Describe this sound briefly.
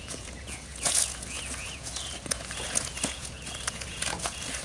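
Footsteps of several people in hard-soled shoes stepping and scuffing on a concrete walkway, a string of irregular clicks and knocks.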